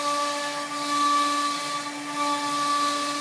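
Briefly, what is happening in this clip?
Spindle of a large fbots fCarve CNC router running with a steady pitched whine while its bit routs grooves into a big board, the cutting noise swelling and easing slightly as the head moves.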